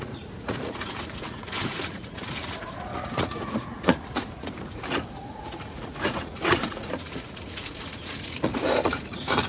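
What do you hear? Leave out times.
Scattered light knocks and clatter.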